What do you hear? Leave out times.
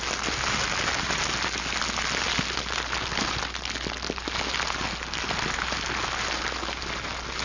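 Clear plastic bag of individually wrapped candies being squeezed and kneaded by hand, giving a continuous dense crinkling and crackling of plastic.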